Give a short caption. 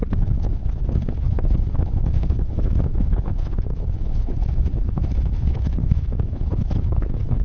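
Loud, steady wind rush on the microphone of a moving motorcycle, with the motorcycle's engine running underneath at an even cruising pace.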